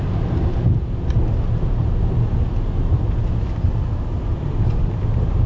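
Steady low rumble of a BMW E60 530d's straight-six diesel and tyre and road noise, heard inside the cabin while driving on a rough country road. There is a short thump about half a second in.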